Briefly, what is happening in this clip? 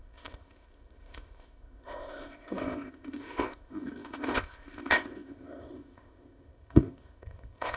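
Plastic toy packaging crinkled and torn open by hand, in spells.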